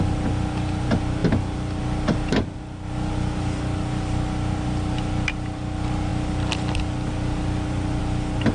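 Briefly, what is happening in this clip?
A steady mechanical hum of a running motor, several even tones, with scattered light knocks and clicks from a wooden rolling pin working pizza dough on a table.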